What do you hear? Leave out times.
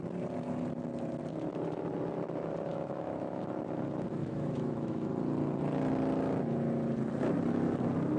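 Harley-Davidson touring motorcycle V-twin running at road speed, its note rising and falling with the throttle, with wind rushing over the microphone in spells.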